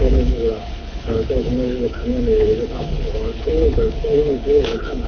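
Inside a car driving in heavy rain: steady low road rumble and rain hiss on the car. Over it comes a recurring low wavering tone in stretches of about a second, with short gaps between them.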